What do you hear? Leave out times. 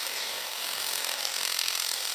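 HO scale model passenger train, led by two Alco PA-1 diesel models, running on sectional track: a steady rattle of wheels on the rails mixed with the motors' whir, growing louder as the train nears.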